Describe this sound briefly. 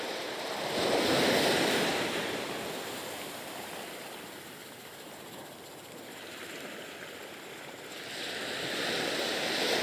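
Small waves breaking on the beach and washing up the sand.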